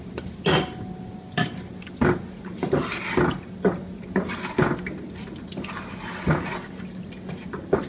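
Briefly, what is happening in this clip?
Wooden spoon stirring a milky sauce in a stainless steel skillet.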